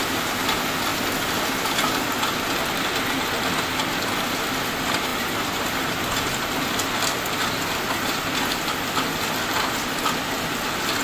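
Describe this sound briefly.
Steady heavy rain falling, a dense hiss with many fine drop ticks.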